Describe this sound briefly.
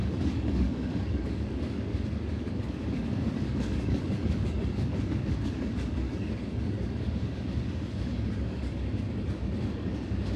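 Freight train cars rolling past at close range, tank cars giving way to covered hoppers: a steady rumble of steel wheels on rail with a running clickety-clack of wheels over rail joints.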